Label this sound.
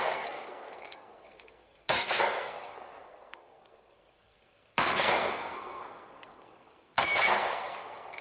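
pistol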